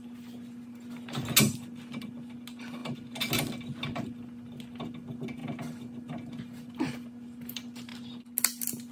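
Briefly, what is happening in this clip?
Metal hand tools clinking and knocking at a vehicle's wheel hub as sockets and a wrench are picked up and fitted.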